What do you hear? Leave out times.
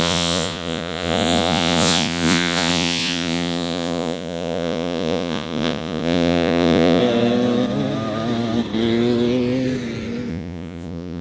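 Off-road trail bike engines revving up and down, their pitch rising and falling throughout.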